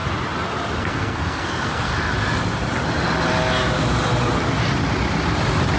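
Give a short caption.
Diesel engine of a Hino AK240 front-engine bus pulling away, mixed with passing road traffic.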